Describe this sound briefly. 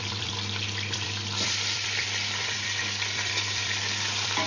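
Raw chicken pieces sizzling in hot oil with fried garlic in a steel pot, turned with a wooden spoon.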